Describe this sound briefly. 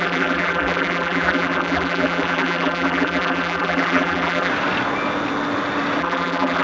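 Two coupled British Rail Class 08 diesel shunters, each with an English Electric six-cylinder diesel, running as light engines.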